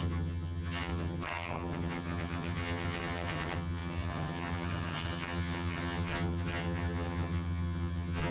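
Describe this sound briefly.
Wooden cable car running on its inclined rails, heard from inside the car: a steady low rumble and hum with wooden clacks and rattles.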